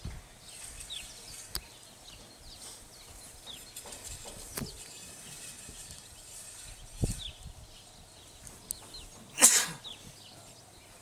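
Open-air ambience with small birds chirping now and then in short, falling high notes, a few light clicks and knocks, and a single short, loud burst of noise about nine and a half seconds in.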